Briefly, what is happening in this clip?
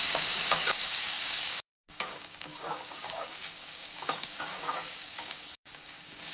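Hot oil sizzling loudly in a metal kadai as whole spices (cinnamon, cloves, fennel seeds) fry.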